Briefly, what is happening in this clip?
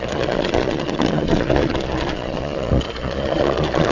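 Mountain bike ridden over rocky singletrack: tyres rolling and crunching over rock and dirt, with a steady clatter and rattle of the chain and frame as the bike is jolted by the rocks.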